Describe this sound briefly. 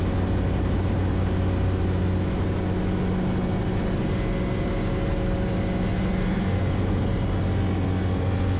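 Ranabot light helicopter's engine and rotor heard from inside the cockpit in flight: a steady, unbroken drone with a strong low hum, its tone shifting slightly a couple of times.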